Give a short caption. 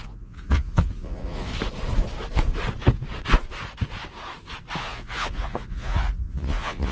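Irregular scraping and rubbing strokes of cleaning work against a car seat's plastic side trim and fabric, with a couple of dull bumps.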